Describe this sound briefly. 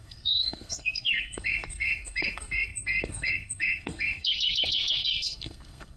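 A songbird singing: short high peeps.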